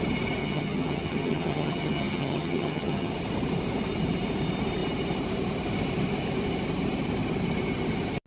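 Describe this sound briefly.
Loud, steady engine and running-gear noise heard from inside a military vehicle.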